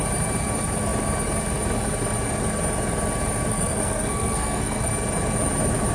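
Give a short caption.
Helicopter engines and rotor running steadily, heard from inside the cabin: a loud, unbroken rushing noise with steady whining tones over a low hum.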